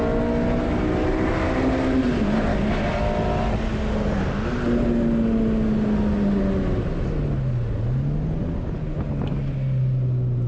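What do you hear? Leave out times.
Acura Integra Type R's 1.8-litre four-cylinder VTEC engine heard from inside the cabin, running hard at high revs on track.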